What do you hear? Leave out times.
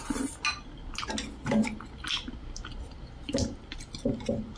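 A person chewing soft noodles and dumpling, with wooden chopsticks clicking now and then against a plate and the pot as more food is picked out.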